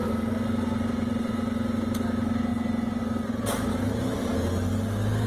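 Iveco 12 m natural-gas city bus idling at the stop with a steady hum. A short hiss of air comes about three and a half seconds in, then the engine note rises as the bus pulls away.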